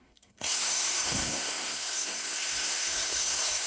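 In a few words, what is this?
vacuum cleaner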